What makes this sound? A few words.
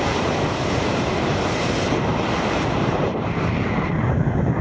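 wind noise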